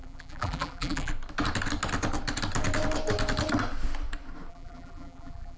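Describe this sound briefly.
Typing on a computer keyboard.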